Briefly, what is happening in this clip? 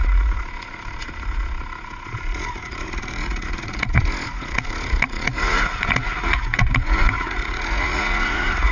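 Trial motorcycle engine running at low revs, its pitch rising and falling with the throttle.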